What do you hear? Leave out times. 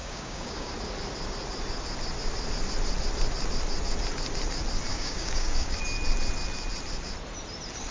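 Wind rustling through a tree's leaves as a steady hiss.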